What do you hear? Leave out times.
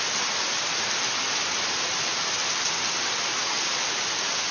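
Steady summer rain pouring down on trees, leaves and ground, an even hiss with scattered drop ticks.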